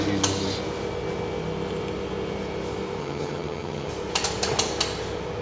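Steady electrical hum of a running laser and bonding machine for LCD panel repair. There is one click about half a second in and a quick run of four or so clicks about four and a half seconds in, like its controls being handled.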